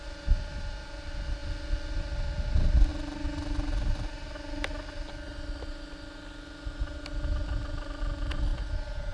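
Wind buffeting the microphone with a low, uneven rumble, over a faint steady whine, and a few sharp clicks as hands handle the RC buggy's rear and wiring.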